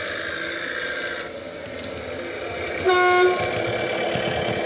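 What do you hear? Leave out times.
DCC sound decoder in a model GWR parcels railcar playing a 1930s German railcar engine sound through the model's small speaker.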